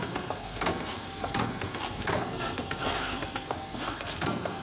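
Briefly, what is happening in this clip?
Automatic 18650 battery-cell spot welding machine cycling in no-load run mode.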